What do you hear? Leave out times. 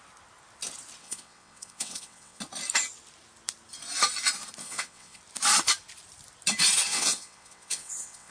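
A metal poker scraping and knocking against a cast-iron Dutch oven lid as ash and embers are cleared off it, in irregular strokes with clinks of metal on iron.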